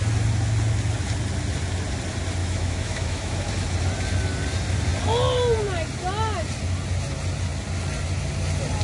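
Steady low rumble of background road traffic. About five and a half seconds in there are a few brief rising-and-falling whoops.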